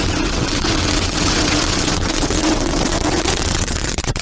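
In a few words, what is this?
tornado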